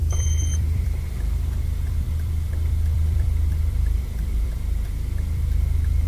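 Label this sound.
film camera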